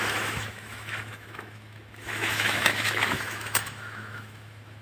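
Cotton plant leaves and stems rustling as they brush past, in two spells with a couple of sharp clicks in the middle of the second.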